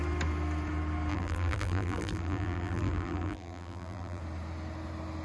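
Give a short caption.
John Deere 317 skid steer engine running steadily under load while its bucket pushes into a brush pile, with branches cracking and snapping.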